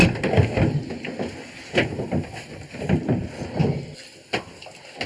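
Scattered clinks and knocks of a ladle against a metal cooking pot and china plates as soup is served out.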